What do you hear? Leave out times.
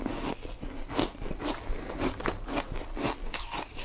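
Chunks of coloured ice being bitten and chewed close to lapel microphones: a dense, continuous run of crunches and crackles as the ice breaks between the teeth.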